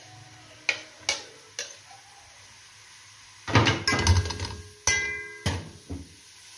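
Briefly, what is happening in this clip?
A cooking utensil knocking and scraping against a stainless-steel pan while sliced raw onions are turned in it before any oil goes in.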